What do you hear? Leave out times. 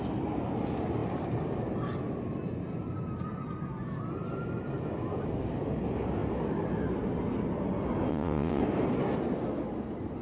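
B&M floorless roller coaster train running along its steel track.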